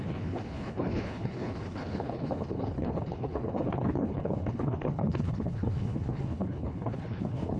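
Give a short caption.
Ocean surf rushing onto a beach, with wind buffeting the microphone.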